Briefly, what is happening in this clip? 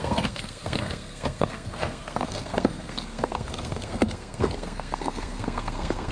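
Jeep Wrangler's tyres rolling slowly over loose rock and gravel, a stream of irregular crunches and stone pops over a low running rumble as it passes close by.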